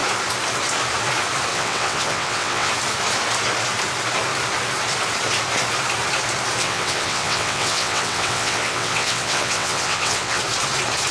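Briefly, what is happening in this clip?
Steady rain falling, a dense patter of many drops.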